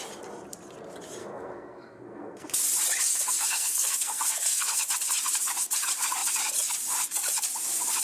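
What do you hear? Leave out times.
Compressed air hissing from an air-compressor blow gun: a few short blasts.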